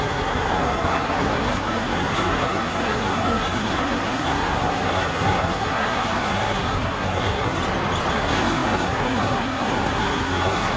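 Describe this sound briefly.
BMW E90 330i's 3.0-litre straight-six engine under hard track driving, heard inside the cabin, its note rising and falling with the throttle, over steady road and tyre noise.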